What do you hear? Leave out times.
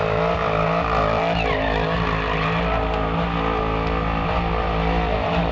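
Holden VE Commodore doing a burnout: the engine held at high revs, wavering slightly, while the spinning rear tyres squeal and skid on the spot, loud and continuous.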